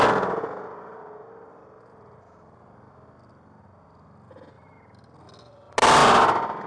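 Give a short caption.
Gunshots played back slowed to one-third speed, so each one is drawn out and lowered in pitch, with a long smeared tail.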